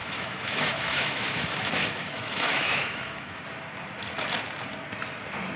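Crepe suit fabric rustling as it is unfolded and spread out by hand, with one louder swish about two seconds in and softer rustles after.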